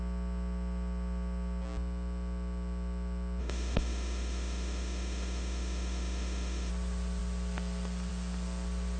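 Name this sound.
film soundtrack noise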